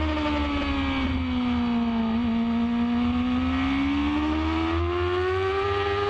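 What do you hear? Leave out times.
2006 Yamaha R6 inline-four sport-bike engine at high revs on a race track: its note drops.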